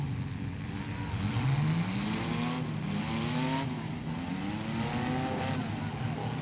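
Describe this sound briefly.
Several demolition derby cars' engines revving up and down, loud and continuous, with overlapping rises and falls in pitch as the cars accelerate and ram one another.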